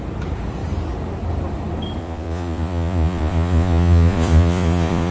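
Low, steady rumble in an airport jet bridge, growing louder while moving along it toward the aircraft door, with a few faint clicks.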